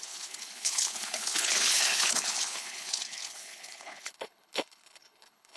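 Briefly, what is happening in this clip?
A mountain bike rolling past through dense trailside plants, tyres on dirt and leaves and stalks swishing and crackling against bike and rider.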